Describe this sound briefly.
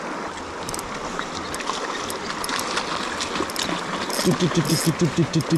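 Rushing river water runs steadily, with scattered light crackling and splashing.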